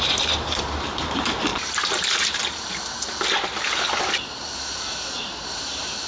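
Teeth being brushed and water dribbling and splashing as a person rinses and washes their face at a tap: irregular scrubbing and splashes. About four and a half seconds in it turns to a quieter, steady rubbing as the face is dried with a towel.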